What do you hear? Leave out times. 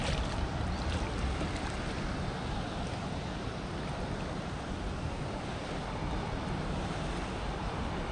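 Ocean surf washing around, with wind rumbling on the microphone.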